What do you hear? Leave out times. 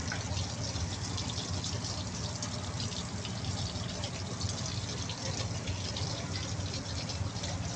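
Engine coolant pouring out of a Cummins QST30 diesel genset and splashing steadily into a puddle on the ground, with a steady low hum underneath.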